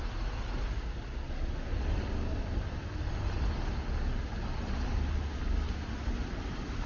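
Water jets of a large stone-basin fountain splashing into the pool: a steady, even rush of water over a strong low rumble.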